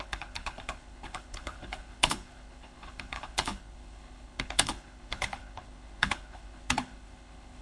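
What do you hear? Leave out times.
Keys of an Acorn Electron computer keyboard being typed, irregular clicks of single keystrokes over a steady electrical hum.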